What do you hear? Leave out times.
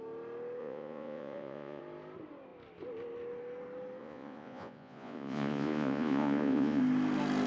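A Montecarlo BRC GT race car's 6-litre Audi W12 engine, running on LPG, accelerating hard at full throttle, its pitch climbing.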